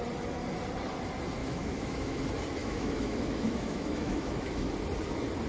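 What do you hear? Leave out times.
Merseyrail electric train running on the track: a steady rumble of wheels and rails.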